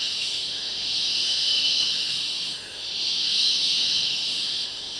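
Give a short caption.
Tropical forest insect chorus.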